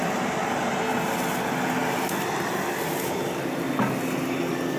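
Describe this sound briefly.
Gleaner combine running steadily.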